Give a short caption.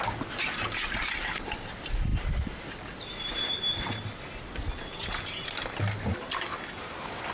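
Scattered light clinks, taps and knocks of pots and utensils, with some dripping and sloshing of liquid, as food is handled and stirred in a cooking pot.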